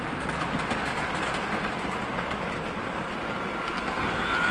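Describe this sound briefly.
A Dapol Class 52 Western model diesel locomotive hauling a rake of coaches round a model railway layout: a steady rumble and clatter of wheels on the track.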